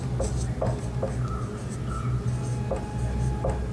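Marker pen writing on a whiteboard: a few short, faint strokes and scratches of the tip on the board, over a steady low hum.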